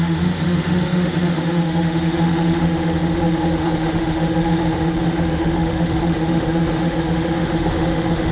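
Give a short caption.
Radio-controlled model aircraft's motor and propeller running at a steady pitch, heard from on board.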